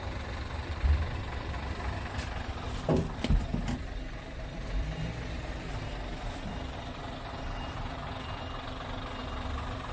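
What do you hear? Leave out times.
Heavy diesel truck engine idling as a steady low rumble.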